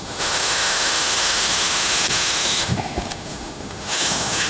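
Styrofoam packing sliding out of a cardboard box: a steady scraping hiss lasting about two and a half seconds, then a shorter scrape about four seconds in.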